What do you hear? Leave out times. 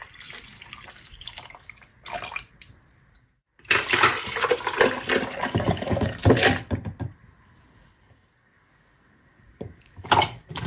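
Kitchen prep sounds. A chef's knife cuts through an apple onto a wooden chopping board.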